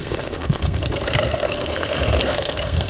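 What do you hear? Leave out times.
Thick curry being poured from an iron kadai into a steel vessel: a soft, wet, sliding pour with many small clicks and crackles.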